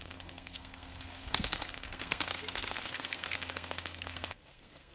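Rapid, evenly spaced clicking from an airsoft gun firing full auto for about three seconds, over a steady low hum. The sound cuts off abruptly near the end.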